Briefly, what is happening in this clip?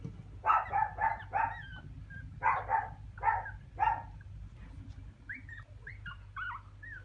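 Three-week-old Japanese Chin puppies whimpering and yipping.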